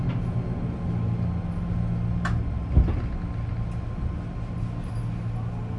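Inside a JR East 205 series 5000 subseries EMU car: a steady low electrical and mechanical hum, with a sharp click about two seconds in and a short thump half a second later.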